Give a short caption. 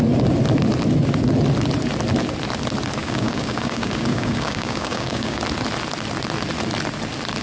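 Steady rain patter with thunder rumbling low underneath.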